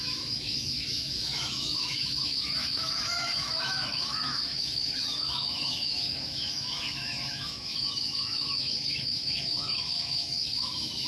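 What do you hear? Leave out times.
A steady, high insect trill, like crickets, runs throughout, with birds chirping and calling in scattered short notes over it.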